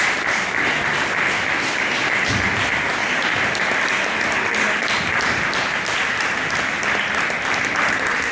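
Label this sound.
audience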